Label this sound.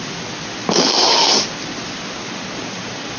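sniff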